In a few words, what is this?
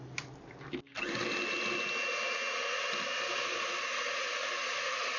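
hand mixer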